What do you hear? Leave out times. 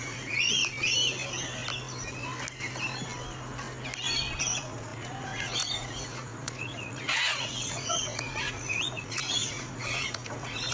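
Sulphur-crested cockatoos making many short chirps and squawks.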